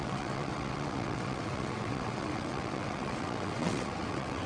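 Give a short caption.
A vehicle engine idling steadily under a constant hiss of noise.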